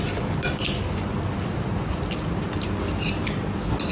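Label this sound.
cutlery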